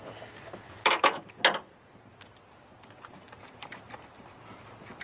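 Three sharp metallic clinks close together about a second in, then quieter taps and scrapes as the positive battery cable clamp is worked loose from its post by hand.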